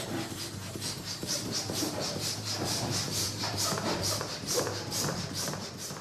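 Plastic hand balloon pump being worked in quick strokes to inflate a latex balloon: a rhythmic hiss of air with each stroke, stopping shortly before the end.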